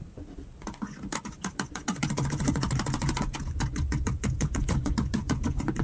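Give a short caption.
Eggs being beaten with a fork in a bowl.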